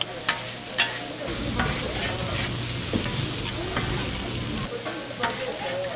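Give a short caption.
Stir-fried noodles sizzling on a hot pan, with utensils clacking and scraping against the metal many times as the noodles are tossed.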